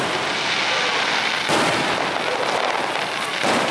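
Aerial fireworks shells bursting overhead one after another: a fresh sharp burst about one and a half seconds in and another near the end, over a continuous rolling noise from the bursts before.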